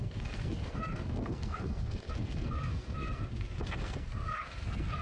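Mountain bike ridden fast down a rough trail: a steady rumble with rattling and knocking over the ground, and short high squeals from the brakes repeating every half second to a second as they are dragged.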